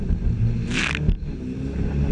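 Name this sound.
jet ski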